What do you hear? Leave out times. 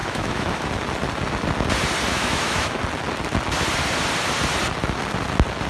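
Metro train running through a tunnel: a steady rushing rumble of wheels on rail, broken by sharp clacks at irregular intervals, sometimes two close together.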